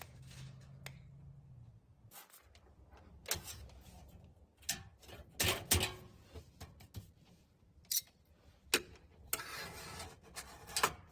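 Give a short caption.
Steel tape measure and a small metal clip being handled: irregular sharp metallic clicks and short rattles with soft rubbing between them.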